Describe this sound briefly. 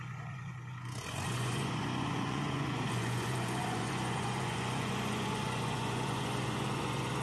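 Tractor diesel engine pulling hard in deep mud.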